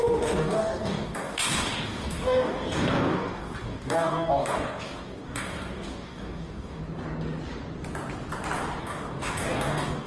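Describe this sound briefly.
Table tennis rallies: the ball clicking back and forth off the bats and the table in quick, repeated strikes.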